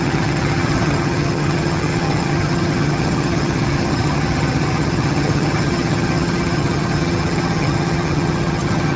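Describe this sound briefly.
The engine of a Mobile Dimension portable sawmill running steadily.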